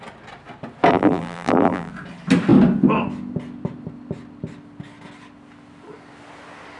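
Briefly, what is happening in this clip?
Handling and writing noise of a felt-tip marker on a sheet of paper.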